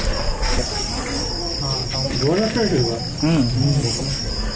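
Crickets chirring in a steady, unbroken high trill, with faint voices talking briefly around the middle.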